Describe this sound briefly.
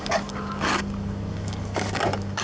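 Clear plastic blister pack and cardboard backing of an action-figure package being torn open by hand.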